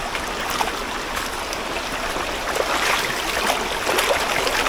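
Shallow river water running over stones, with steps in slippers splashing and crunching through it; the splashing gets louder near the end.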